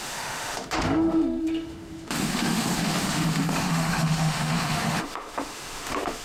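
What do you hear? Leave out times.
Clicks of a pit bike's plastic fuel cap being handled.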